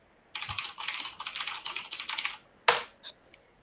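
Quick typing on a computer keyboard, a fast run of keystrokes lasting about two seconds from half a second in, followed about three seconds in by a single louder click.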